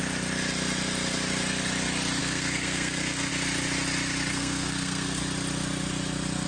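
Pressure washer running steadily: an even motor drone under the hiss of the water spray, as a degreased engine bay is rinsed.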